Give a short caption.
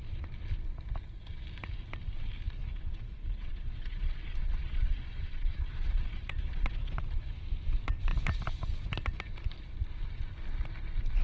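Scott Genius full-suspension mountain bike rolling over dry dirt singletrack: the tyres crunch over dry leaves, twigs and grass in a dense run of small clicks and crackles, with knocks and rattles from the bike over bumps. A low rumble of wind on the helmet camera's microphone lies under it.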